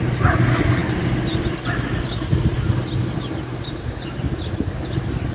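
Many faint, high chirps of small birds over a steady low hum.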